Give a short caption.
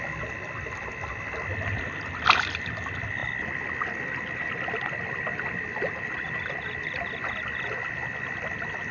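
Water trickling through a muddy cut in a rice-paddy bank under a steady high-pitched insect chorus.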